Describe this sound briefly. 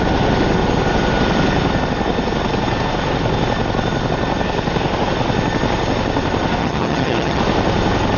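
Boeing CH-47F Chinook running on the ground, its twin turboshaft engines and both tandem rotors turning: a loud, steady rush of rotor and engine noise with a high, even turbine whine over it.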